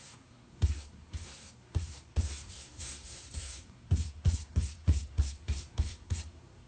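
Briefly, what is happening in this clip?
A paintbrush stroking paint onto a kitchen cabinet: many short brushing strokes in quick runs, with some soft knocks among them.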